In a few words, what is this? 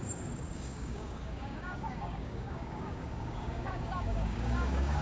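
traffic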